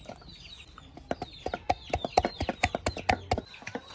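A pestle pounds ginger and garlic in a wooden mortar: a quick run of sharp knocks, about five or six a second, starting about a second in and stopping shortly before the end. Bird calls sound in the background throughout.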